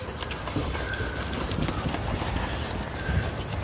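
A towel rubbing over a wet St. Bernard puppy's fur, a steady soft rustle with a few light clicks.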